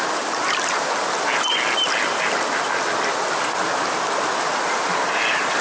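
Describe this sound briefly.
Scattered short bird calls over a steady rushing background.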